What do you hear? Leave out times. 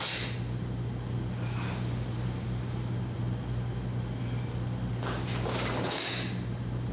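Karate gi fabric snapping sharply as strikes and blocks are thrown during a kata, about four quick swishes.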